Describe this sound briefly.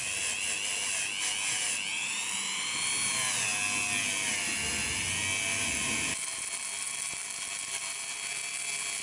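Rotary tool with a brass wire wheel brush running at high speed, scrubbing corrosion off a die-cast alloy model base. Its whine wavers and shifts in pitch as the piece is pressed to the brush and eased off.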